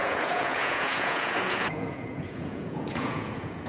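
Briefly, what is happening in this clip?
Badminton rally in a sports hall.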